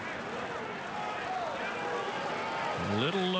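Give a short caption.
Ballpark crowd ambience from a thin, rain-soaked crowd.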